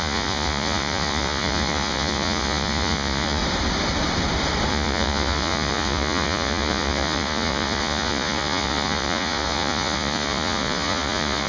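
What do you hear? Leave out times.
Freight train of sliding-wall boxcars rolling past at speed: a steady rushing rumble of steel wheels on the rails.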